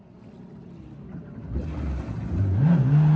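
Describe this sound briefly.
Stand-up jet ski engine throttling up as it pulls away from the shore.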